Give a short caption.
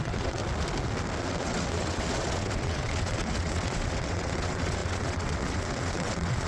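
Ford pickup driving on a gravel road: a steady rumble of tyres and engine with a constant crackle of gravel under the tyres.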